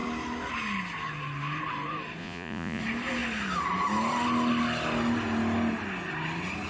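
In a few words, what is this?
drifting car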